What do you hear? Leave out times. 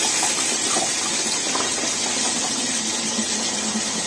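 Water from a hose pouring into a tabletop dishwasher's fill tank.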